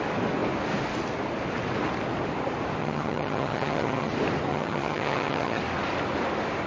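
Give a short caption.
Waves surging and breaking in a rough inlet, with wind on the microphone.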